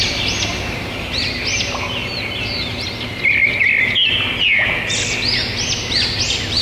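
Small birds chirping, many quick high chirps over one another with no pause, and a few louder calls about halfway through.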